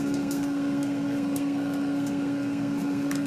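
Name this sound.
hum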